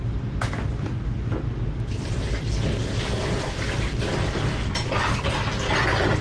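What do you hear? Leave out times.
Eggs cracked into a bowl with a few sharp knocks.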